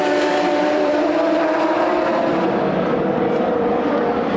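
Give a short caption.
Endurance racing car engines running at speed, several at once, their notes rising and falling as the cars pass and change gear.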